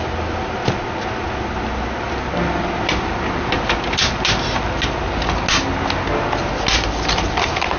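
A series of sharp, irregularly spaced clicks and snaps as the aluminium bottom cover of a Dell XPS 13 9350 laptop is pressed down along its edges, seating onto the chassis. The loudest snaps come past the middle.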